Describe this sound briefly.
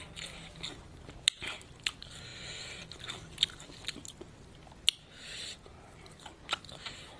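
Close-up chewing of a mouthful of raw lettuce and crispy fried chicken, with many sharp, irregular crunches.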